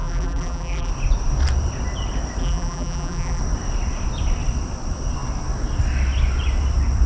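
Insects droning steadily in a high, thin tone, with a few short bird chirps, over a constant low rumble. A single click about one and a half seconds in.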